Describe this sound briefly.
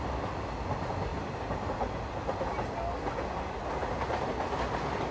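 Train running on the track, heard from an open passenger-coach doorway.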